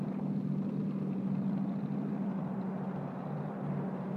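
Propeller airplane engine running with a steady drone, heard from inside the cabin.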